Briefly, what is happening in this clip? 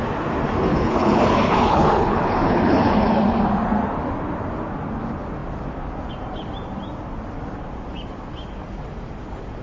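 Street traffic: vehicles passing by over a steady traffic hum.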